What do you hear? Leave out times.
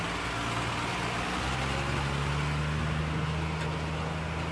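Diesel engine of a flatbed tractor-trailer truck running at idle.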